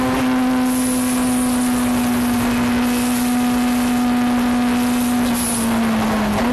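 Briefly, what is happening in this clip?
Turbocharged Honda K22 four-cylinder engine of a time-attack Honda NSX at full race pace.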